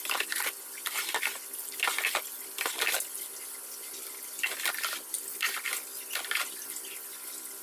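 Liquid sloshing and splashing faintly in a plastic tub as it is rocked by hand, a chemical stripping bath with a motorcycle brake caliper lying in it. Short splashes come in small clusters, about every second or so, easing off near the end.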